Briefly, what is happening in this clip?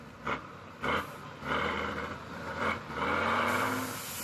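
Tatra 6x6 trial truck's air-cooled diesel engine working hard under load, its pitch rising and falling as the throttle is worked, with the level dipping sharply many times.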